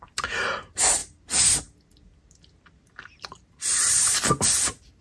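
Breathy puffs of air blown through a small machined metal pocket whistle: three short blows, then a longer one about four seconds in. They give a rush of air but no clear whistle tone.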